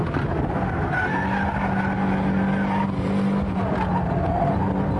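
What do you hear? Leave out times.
A car driven hard through a run of bends.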